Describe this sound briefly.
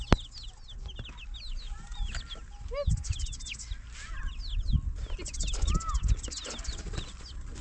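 Birds chirping in a rapid stream of short high peeps.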